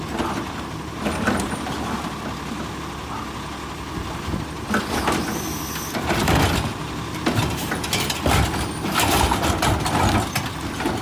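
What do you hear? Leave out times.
Natural-gas automated side-loader garbage truck running while its arm handles a plastic wheeled trash cart.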